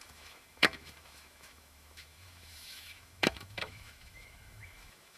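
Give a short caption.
Wooden poles knocking together as they are handled and set down.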